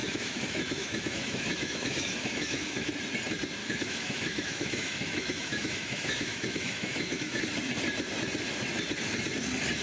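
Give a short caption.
Open gondola wagons of a long freight train rolling past: a steady rumble and clatter of steel wheels on the rails.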